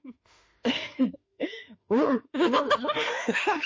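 A person imitating a dog with short barks and yips in place of words, mixed with laughter.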